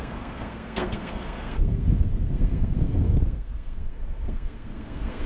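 Strong wind buffeting the microphone over choppy sea water, a low rumbling noise that grows louder about one and a half seconds in.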